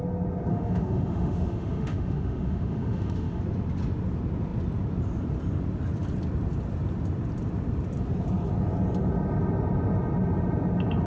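Steady in-flight cabin noise of an Airbus A350-1000, a low rumble of engines and airflow. Right at the start a single cabin chime rings and fades over about a second: the chime that comes with the seatbelt sign.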